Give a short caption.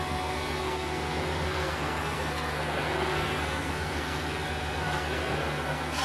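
Caterpillar excavator's diesel engine running steadily as the machine works its boom and bucket. A few short knocks stand out over the drone.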